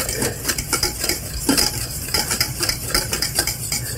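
A utensil stirring thick lemon curd in a pot, with quick, faint, irregular clicks and scrapes against the pot's sides and bottom.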